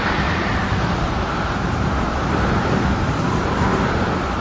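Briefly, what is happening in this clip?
Wind blowing in gusts.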